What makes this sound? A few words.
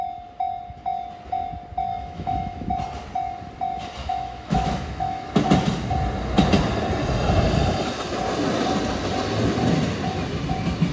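level crossing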